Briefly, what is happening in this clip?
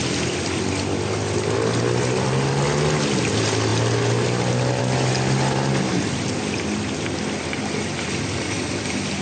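Small waves washing against a rocky shoreline, with wind.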